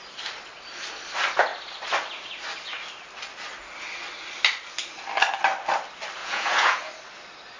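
A spreader scraping filler paste out of a plastic tub and smearing it onto a wooden keel timber: irregular short scrapes and light clicks, busier in the second half.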